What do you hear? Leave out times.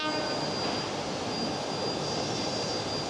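A train horn blows four single-pitched blasts, the first the longest and the third brief, over the steady noise of trains standing at a station, with a high steady whine throughout.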